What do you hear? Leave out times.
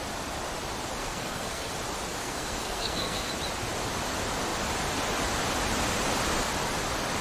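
Wind blowing through trees, shrubs and tall grass.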